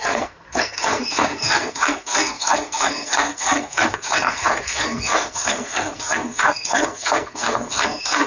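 Hand-milking a cow into a steel bucket: jets of milk squirting into the pail in a steady rhythm, about three or four squirts a second, starting about a second in after a short pause.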